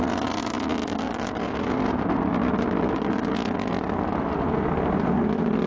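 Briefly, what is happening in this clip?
Antares rocket's first-stage engines heard during ascent: a steady deep rumble with sharp crackling. People's voices are heard too.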